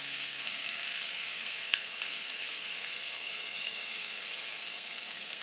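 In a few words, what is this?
frying food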